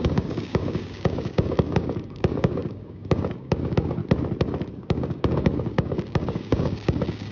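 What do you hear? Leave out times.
Fireworks barrage.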